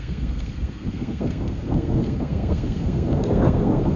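Wind buffeting a phone microphone: an irregular low rumble, loudest shortly before the end.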